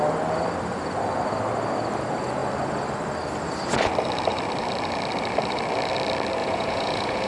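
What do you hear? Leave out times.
Insects chirping steadily in high, pulsing tones over a constant outdoor background hiss. A sharp click.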